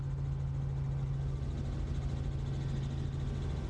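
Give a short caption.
Robinson light helicopter in flight, its engine and rotors making a loud, steady low drone.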